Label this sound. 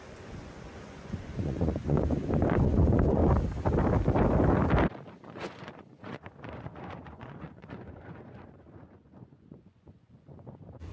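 wind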